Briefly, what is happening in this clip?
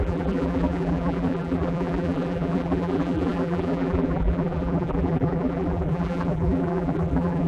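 Steady rush of airflow over the onboard microphone of an Easystar RC plane in flight.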